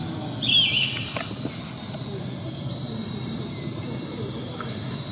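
Steady high-pitched insect drone, with one short, high, curling chirp about a second in.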